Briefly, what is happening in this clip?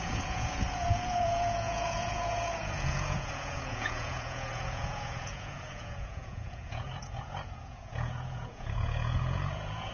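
Tractor engine running steadily under load as it pulls a disc harrow through dry soil.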